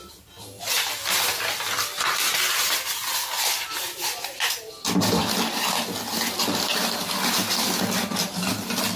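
Clear cellophane gift wrap crinkling and rustling in irregular crackles as it is handled around a gift, with a few sharper crackles.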